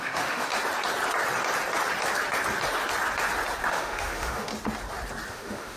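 Audience applauding, starting suddenly and thinning out over the last couple of seconds.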